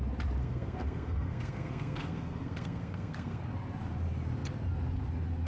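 Footsteps of someone walking on a concrete street, about one step a second, over a steady low rumble of traffic or an engine.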